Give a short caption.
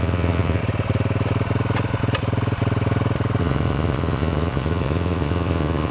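Yamaha dirt bike engine running close by.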